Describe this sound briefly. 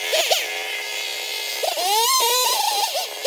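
660-class two-stroke chainsaw cutting.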